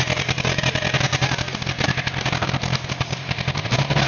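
Motorcycle engine idling while stopped, heard faintly as a steady low hum through a helmet-mounted camera's microphone, with a dense, rapid patter of small ticks over it.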